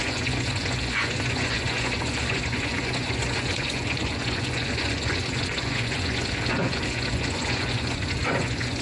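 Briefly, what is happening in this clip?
Tomato-chipotle salsa sizzling and simmering in a frying pan, a steady hiss.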